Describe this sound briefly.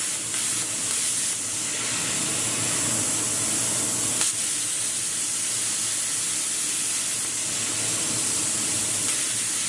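Lotus plasma cutter torch cutting a steel handsaw blade, a steady high hiss of the arc and air stream.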